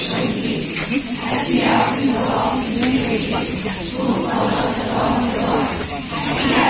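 A large group of children and young people reciting scripture aloud together in unison: a continuous blended murmur of many voices without pauses.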